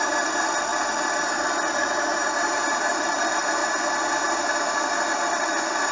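Gas torch burner running with a steady, even hiss while a fitting is heated in its flame for tinning with solder.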